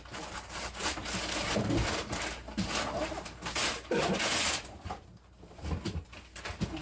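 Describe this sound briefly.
Wrapping paper being ripped and crumpled off a present in a series of tears and rustles.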